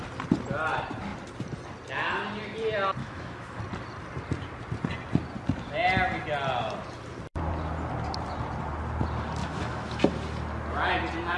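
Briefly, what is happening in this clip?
Hoofbeats of a horse cantering on the dirt footing of an indoor riding arena, a run of soft irregular thuds, with short bursts of voices talking between them.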